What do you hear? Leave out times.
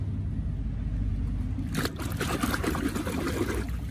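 A hand swishing and splashing in a tub of muddy water, rinsing a toy truck.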